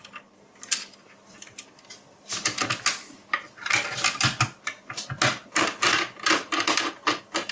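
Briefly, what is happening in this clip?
A metal drive bracket is set back into the mini PC's chassis with a few light clicks.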